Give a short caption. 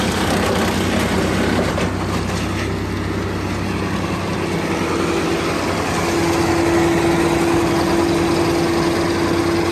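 Brush chipper engine running at a steady speed.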